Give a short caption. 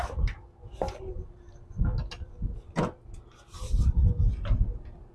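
Scattered metal knocks, clicks and scraping, with bouts of low rumbling thuds, as a loosened car subframe is worked down on a transmission jack. A faint steady hum runs underneath.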